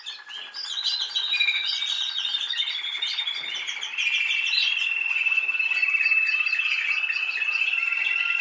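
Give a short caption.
Canary singing.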